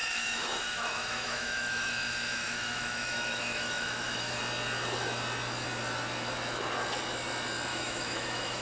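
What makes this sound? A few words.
buzz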